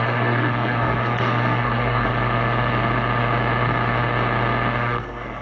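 Power-line interference heard through a 6-metre ham transceiver's speaker: a steady buzzing hiss, the radio-frequency noise of a failing, arcing power-line lightning arrester. It drops in level about four and a half seconds in as the beam antenna swings away from the noise.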